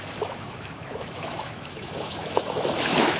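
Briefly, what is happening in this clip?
Surf washing onto a sandy beach, the noise swelling and easing with each wave.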